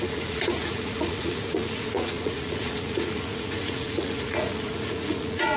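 Ginger-garlic paste, whole spices and ghee frying with a steady sizzle in an aluminium pot, stirred with a wooden spatula that knocks irregularly against the pot. A short metallic ring near the end.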